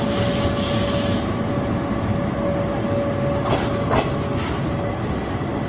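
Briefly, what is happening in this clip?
A JR West 105 series electric train pulls out and runs away along the track. Wheel and motor running noise.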